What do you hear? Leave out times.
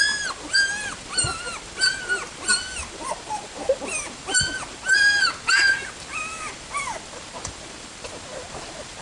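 Newborn Dalmatian puppies, twelve days old, squeaking and whimpering in short, high, arching cries.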